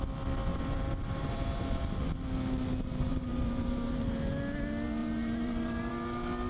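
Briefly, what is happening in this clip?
Sport motorcycle engine running at a steady highway cruise, its note holding nearly level with small rises and dips in pitch, under a constant rush of wind noise.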